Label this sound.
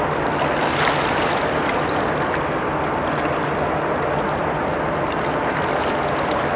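water lapping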